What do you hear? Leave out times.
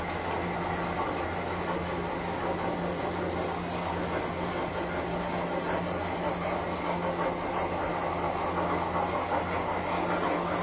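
Tinplate model trains running on three-rail metal track: a steady rumble and clatter of metal wheels on the rails, with a steady hum underneath.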